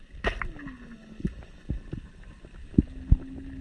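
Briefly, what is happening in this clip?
Underwater sound picked up through a camera housing while freediving: gurgling water with scattered clicks and knocks, a brief tone falling in pitch and another held low tone.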